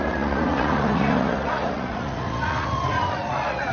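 A siren sliding down in pitch over a low, steady engine drone, with voices starting near the end.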